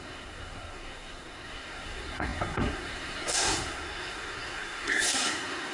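Two sharp knocks about a third of a second apart, followed by two brief swishing noises.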